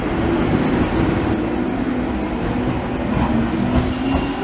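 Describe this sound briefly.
Vienna U-Bahn metro train running past on its track, with a rumble and clacks of the wheels over rail joints.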